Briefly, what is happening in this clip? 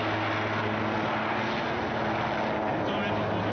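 Large twin-turbine Super Puma-type fire department helicopter hovering low, its rotor and engines making a loud, steady sound with no let-up.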